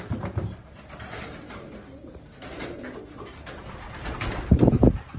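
Racing pigeons cooing, with a few sharp clicks early and a louder low burst about four and a half seconds in.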